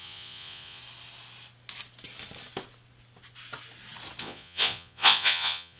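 Craft knife blade drawing a long cut through a sheet of board, a steady scratchy hiss for about two seconds. Then clicks and crackling rustles as the stiff board is turned and shifted on the cutting mat, loudest about five and a half seconds in.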